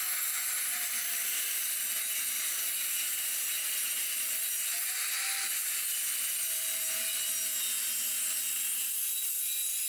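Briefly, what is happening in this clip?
Handheld electric circular saw cutting through a plywood sheet.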